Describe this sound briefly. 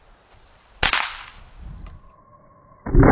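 A powder-only squib-clearing charge, about the equivalent of a blank, fired in a Hi-Point pistol.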